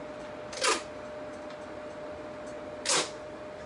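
Tape ripped off a roll twice in short, sharp rips, about two seconds apart. A steady faint hum runs underneath.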